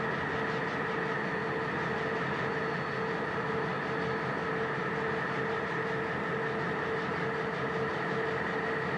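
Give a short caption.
Diesel-electric freight locomotives running at a steady drone with fixed tones.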